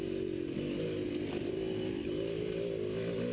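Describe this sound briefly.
Dirt bike engine heard up close from on board, revving up and down over and over as it is ridden along a rough woodland trail.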